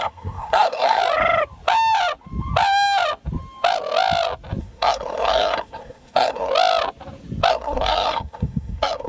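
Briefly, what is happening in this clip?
Red-crowned cranes calling: a long series of loud, trumpeting calls with their bills raised skyward. The calls come thick and fast through most of the stretch.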